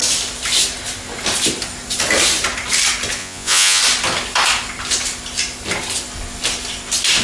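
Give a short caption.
Refrigerator door opened and groceries set onto its shelves with a series of knocks and clatters.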